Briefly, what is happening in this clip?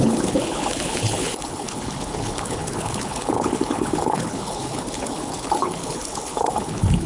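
Hydrophone recording of a Caribbean reef.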